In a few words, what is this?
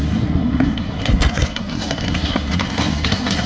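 footsteps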